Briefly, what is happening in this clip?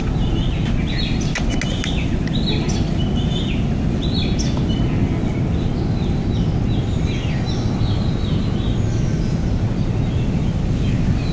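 Small birds chirping in short repeated calls over a steady low background rumble.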